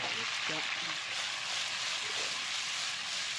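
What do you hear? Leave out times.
Chopped scallion, ginger and garlic sizzling in hot oil as they are stir-fried to bring out their aroma; a steady, even hiss.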